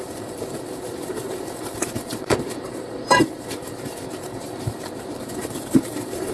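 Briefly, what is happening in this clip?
Hands kneading a stiff dough on a granite countertop: a few sharp knocks and slaps at irregular intervals.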